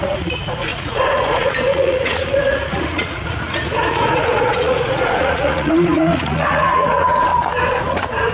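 Macaques calling softly: a few drawn-out coo-like tones, each about a second long, with light clicks and taps between them.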